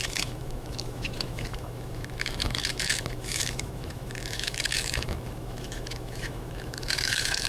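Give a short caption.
Leek being cut into small pieces with a kitchen knife held in the hands: irregular crisp snips and snaps.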